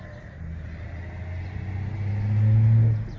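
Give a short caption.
Honda CG 150 Fan motorcycle's single-cylinder four-stroke engine accelerating.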